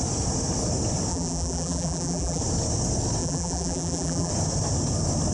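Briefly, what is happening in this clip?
A steady, high-pitched insect chorus, cricket-like, over a low background rumble.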